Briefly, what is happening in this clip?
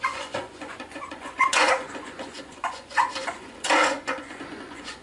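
A bulldog puppy gives short whimpers and yips, several times, while plastic cups are knocked and scraped over a tile floor.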